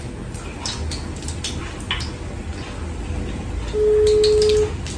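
Battered shrimp frying in hot oil on a gas stove, crackling with scattered small pops. About four seconds in, a phone's ringback tone sounds once through the handset: a steady mid-pitched beep of about a second, the line ringing while the call waits to be answered.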